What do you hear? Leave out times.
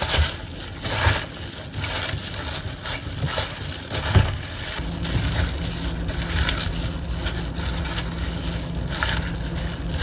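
Disposable plastic gloves crinkling and bomdong (spring cabbage) leaves rustling and squishing as gloved hands toss them with seasoning in a glass bowl, with many small sharp crackles and taps.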